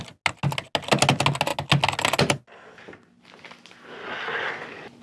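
Typing on a computer keyboard: a rapid run of keystrokes lasting about two and a half seconds, then a soft swell of hissing noise that rises and fades about three and a half seconds in.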